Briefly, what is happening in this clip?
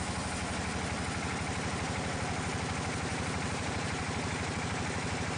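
Band sawmill running steadily, its blade sawing lengthwise through a large squared log: a loud, unbroken machine noise with a steady hum underneath.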